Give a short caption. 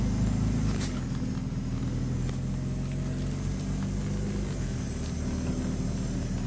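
Scania OmniCity N230UD double-decker bus's diesel engine running steadily at low speed, heard from the upper deck as a low hum.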